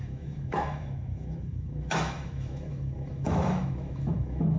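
Three short, sharp knocks or clacks about a second and a half apart, the last two trailing off briefly, over a low steady hum.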